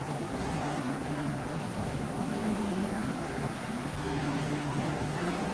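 Steady machine hum with a low droning tone, unchanging throughout, like a fan or motor running continuously in the shop.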